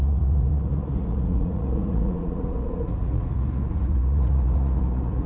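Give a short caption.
Inside the cabin of a 2001 Mini One R50, its 1.6-litre four-cylinder petrol engine pulls away and accelerates through the gears of its five-speed manual.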